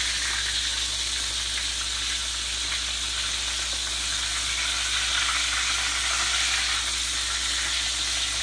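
Egg-battered pieces of fish frying in hot oil in a skillet, a steady sizzle.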